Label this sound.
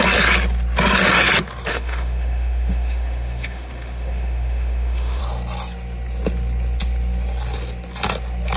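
spoon scraping frost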